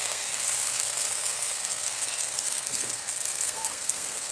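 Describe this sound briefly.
Sunsunia (water clover) leaves frying in hot oil in a kadai: a steady sizzle.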